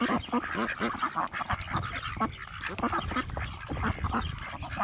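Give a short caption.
Several ducks calling.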